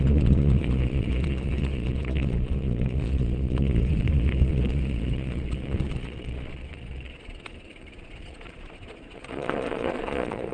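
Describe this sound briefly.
Mountain bike riding a dirt singletrack, with wind rumbling on the microphone over the bike's tyres and frame rattling on the trail.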